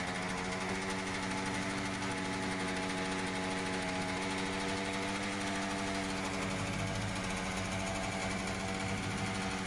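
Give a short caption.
Yamaha V80 with an F1ZR two-stroke single-cylinder engine running through a debaffled (bedel) exhaust.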